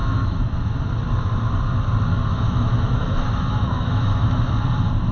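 Yamaha WR250R dual-sport motorcycle's single-cylinder four-stroke engine running steadily while being ridden off-road.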